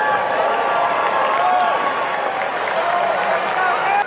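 Ballpark crowd noise: steady applause and chatter from the stands as a run scores.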